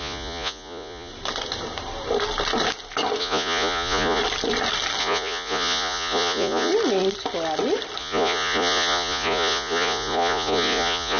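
Peanuts, lentils, coriander seeds and dried red chillies sizzling in hot oil in a pan, stirred with a wooden spoon that scrapes and knocks against the pan again and again.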